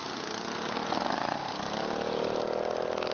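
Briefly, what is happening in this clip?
Racing ride-on lawn mower engines running and revving, their pitch rising and falling as they accelerate.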